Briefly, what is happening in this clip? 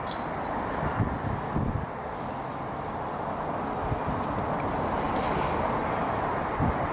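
Steady drone of a Class 70 diesel locomotive standing at the derailment site with its engine running.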